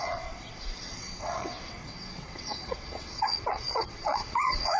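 Puppy whimpering: after a few quiet seconds with a faint whine or two, a quick run of short, high-pitched whines starts about three seconds in and keeps going.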